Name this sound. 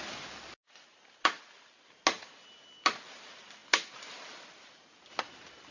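wood chopping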